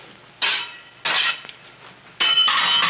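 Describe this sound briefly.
Metal fire irons and a coal scuttle clinking and clattering at a fireplace hearth as it is cleaned out. It is a run of sharp metallic knocks in about six bursts, several ringing briefly.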